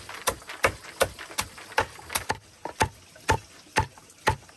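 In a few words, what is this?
knife chopping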